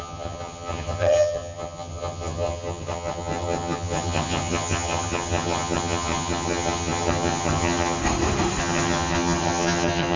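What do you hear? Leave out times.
A steam-hauled passenger train drawing near and passing close by.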